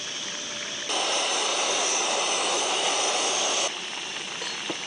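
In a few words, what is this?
deep frying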